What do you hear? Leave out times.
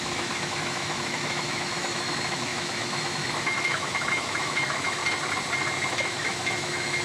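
Two-layer rotary tablet press running while it presses dishwasher tablets: a steady mechanical hum with several high, steady whines.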